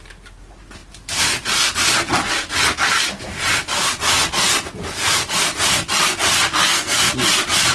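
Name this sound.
hand sanding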